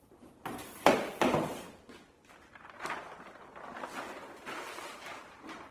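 Heavy brown kraft paper and stiff backing sheets being lifted and peeled back off the bed of a printing press to uncover a freshly pressed print. A sharp knock comes about a second in, where a sheet is dropped or set down, followed by rustling and crinkling of the paper.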